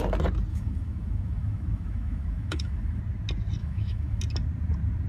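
Side cutters clicking against the copper wire coil of a helical antenna as the coil is trimmed: a brief rustle near the start, then several sharp separate clicks in the second half, over a steady low hum.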